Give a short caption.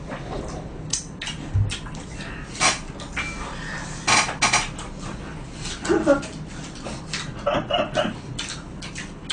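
Close-miked eating of crispy fried chicken: a string of irregular sharp crunches and clicks from chewing and biting, mixed with chopsticks and the paper box clattering.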